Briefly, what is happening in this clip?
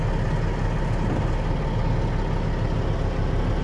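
2000 Peterbilt 379 truck tractor's diesel engine idling steadily. It is heard first from outside beside the frame and exhaust.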